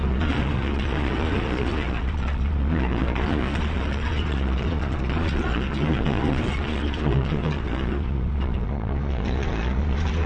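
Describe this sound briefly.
Volvo compact excavator running steadily while its bucket drops loads of scrap metal into a trailer: irregular crashing, clanking and crunching of metal over the engine's low hum.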